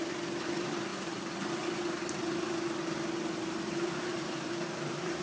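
Vehicle engine running steadily, giving a constant hum.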